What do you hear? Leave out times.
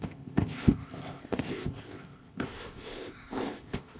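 Wooden wardrobe drawer being pulled out and tilted off its broken runner: a string of wooden knocks and clunks with sliding, rubbing scrapes between them, the drawer riding loose because its runner has come away from the side panel.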